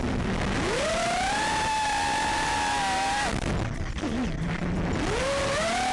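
FPV quadcopter's electric motors and propellers whining from the onboard camera, over a steady rush of wind. The pitch rises sharply as the throttle is punched about half a second in, holds, drops away about three and a half seconds in, then climbs again near the end.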